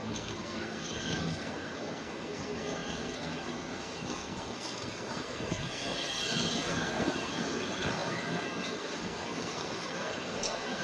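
Passenger coaches rolling past close by: a steady rush of steel wheels on the rails with a few sharp clacks, growing louder and higher-pitched for a moment about six seconds in.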